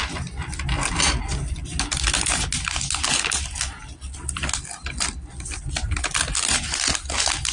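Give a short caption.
A LEGO minifigure blind-bag packet being torn open and crinkled by hand, with irregular sharp clicks.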